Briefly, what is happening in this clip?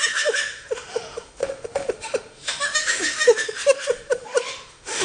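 A baby belly-laughing: quick, high-pitched laughs in about four long runs with short pauses between.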